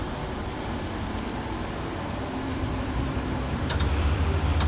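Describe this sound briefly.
Steady outdoor background noise of traffic and machinery.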